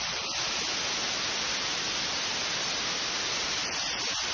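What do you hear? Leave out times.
Steady static hiss, even and unchanging, with no other sound standing out.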